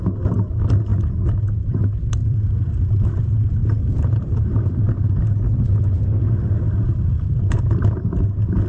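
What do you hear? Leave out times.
Motor vehicle engine running steadily under way, heard from on board, with frequent sharp clicks and knocks over the top.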